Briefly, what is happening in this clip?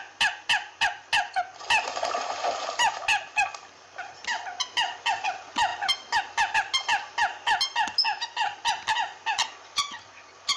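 American coot calls.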